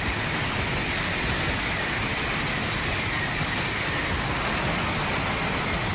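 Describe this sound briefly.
Shinkansen bullet train passing a station platform at high speed.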